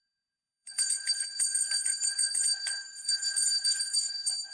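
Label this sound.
bell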